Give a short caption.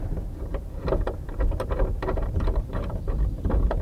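Irregular small clicks and knocks of copper pipe stubs being handled and fitted up against a shower valve's fittings, over a steady low rumble.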